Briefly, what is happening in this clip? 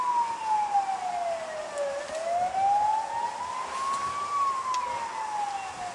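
Emergency vehicle siren wailing.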